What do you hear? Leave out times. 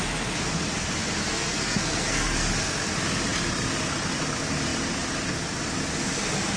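Car engine and tyre noise heard from inside the car as it drives along a ferry's enclosed steel car deck: a steady rumble.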